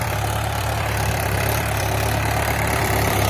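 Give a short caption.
Mahindra 585 DI tractor's four-cylinder diesel engine running steadily under load as it pulls a seed drill, growing gradually louder as it approaches.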